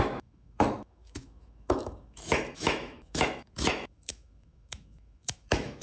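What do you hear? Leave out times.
Kitchen handling sounds around a glass jar of pickled gherkins in brine.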